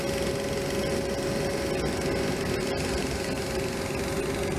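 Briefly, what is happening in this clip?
Bobcat 337 mini excavator's diesel engine running steadily, heard from inside the cab, with a steady hum held over the engine noise as the boom and bucket work the dirt.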